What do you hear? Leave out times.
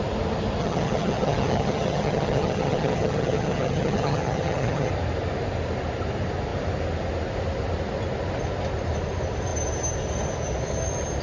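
Heritage diesel locomotives (NSW 47 class and Alco 44 class 4464) running, their engines a steady low drone that grows louder as they come close.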